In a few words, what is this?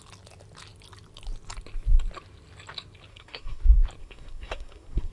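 chewing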